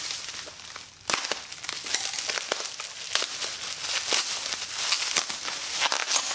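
Bubble wrap being crinkled and pulled apart by hand, a dense run of sharp crackles and rustling that gets louder and busier about a second in.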